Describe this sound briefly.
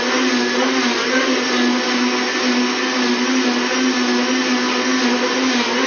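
High-powered countertop blender running, fairly loud, pulverising a green smoothie of leafy greens, orange, ginger and avocado.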